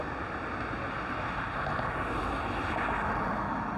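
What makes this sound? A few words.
road traffic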